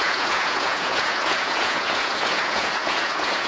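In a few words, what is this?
audience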